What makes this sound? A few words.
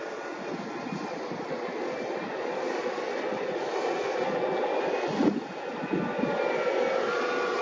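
engine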